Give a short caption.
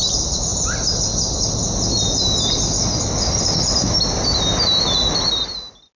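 Outdoor ambience: many small birds chirping and twittering in quick, high repeated notes over a low background rumble.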